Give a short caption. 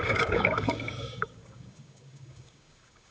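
Scuba diver's breathing through a regulator underwater.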